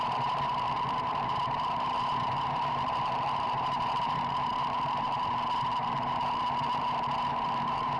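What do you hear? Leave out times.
Car driving at a steady speed: a loud, even drone with a constant high-pitched tone over it that does not change.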